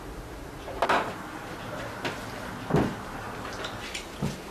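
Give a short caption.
Scattered knocks and clicks of a person moving about and handling things.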